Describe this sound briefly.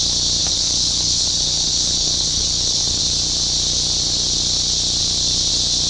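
Steady, high-pitched chorus of rainforest insects such as crickets or katydids.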